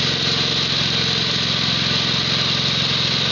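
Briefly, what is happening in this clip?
Six-horsepower Tecumseh H-60 single-cylinder engine of a Wheel Horse lawn tractor running steadily under load, driving a snowthrower.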